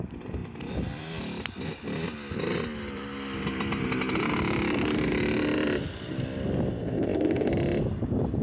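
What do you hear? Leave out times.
Suzuki RM125 two-stroke dirt bike engine revving, its pitch rising and falling as it rides past.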